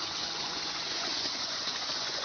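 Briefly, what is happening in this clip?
Steady rush of irrigation water running from a pumped supply into the field.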